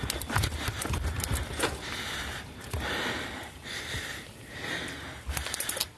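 Specialized Stumpjumper mountain bike riding over rocks and dirt singletrack: tyres crunching and the bike rattling with irregular thumps and clicks over bumps. The rider is breathing hard, a rasp that rises and falls about every second.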